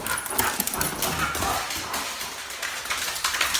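Dogs, including a Great Dane, running and playing on a polished stone tile floor: a rapid, irregular clatter of claws and paws, loudest in the middle and again near the end, with some short dog whining.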